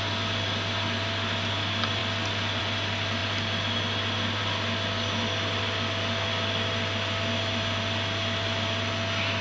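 Enclosed CNC machining centre running a program, with coolant jets spraying over the workpiece behind its glass door: a steady mechanical hum with a constant low drone and a few unchanging tones.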